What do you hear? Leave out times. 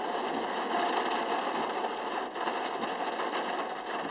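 Steady heavy rain pelting a car's roof and windshield, heard from inside the car.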